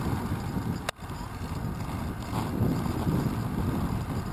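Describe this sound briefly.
Rushing wind and road rumble on a handlebar-mounted action camera's microphone while a bicycle rides through city traffic.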